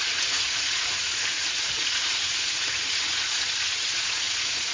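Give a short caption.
Chicken pieces sizzling as they fry in hot oil in a wok, with a few sharp clicks of a metal ladle stirring against the pan.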